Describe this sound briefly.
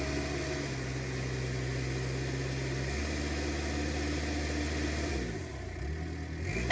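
Diesel engine of a Manitou truck-mounted forklift running steadily, its revs dipping briefly and coming back up several times.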